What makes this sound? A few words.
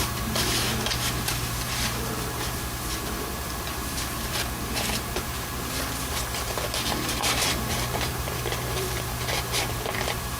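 paper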